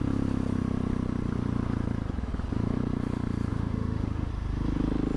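Husqvarna 701 Supermoto's single-cylinder engine through a Wings aftermarket exhaust, running steadily as the bike rides along. Its note shifts in pitch a couple of times, about two and a half and four and a half seconds in.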